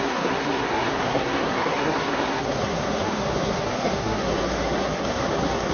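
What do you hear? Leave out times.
White-water rapids of a rocky stream rushing, a steady noise of water over stones.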